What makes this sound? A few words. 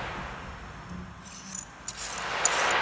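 vegetable peeler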